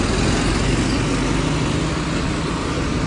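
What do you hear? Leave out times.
City street traffic.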